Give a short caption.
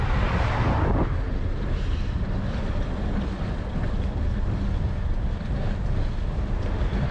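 Wind rumbling on a bike-mounted camera's microphone while riding.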